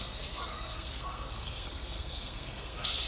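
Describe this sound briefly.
Small birds chirping, many quick high notes overlapping without pause, over a steady low hum.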